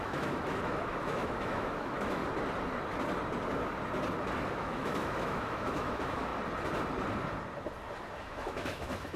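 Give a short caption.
Passenger train running at speed over a bridge, heard from an open coach door: a dense rumble with an irregular clatter of wheels over rail joints.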